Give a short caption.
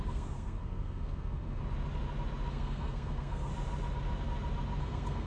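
Peterbilt semi truck's diesel engine running steadily, heard inside the cab.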